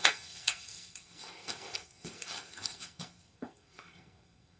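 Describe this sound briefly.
Scattered light clicks, taps and rustles of a hand-held siphon-cup sandblasting gun and its coiled air hose being handled, the gun not yet blasting.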